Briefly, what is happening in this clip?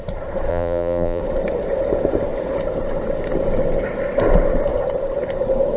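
Muffled underwater sound picked up by a submerged camera.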